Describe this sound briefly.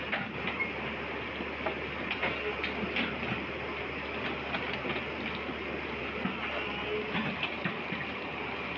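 SANY tracked excavator working, its engine and hydraulics running steadily as the bucket digs gravelly mud.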